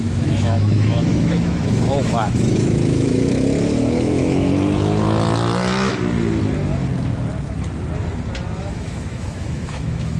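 A motor vehicle engine speeding up, its pitch rising for about three seconds from roughly a third of the way in, then ending suddenly; people's voices are heard around it.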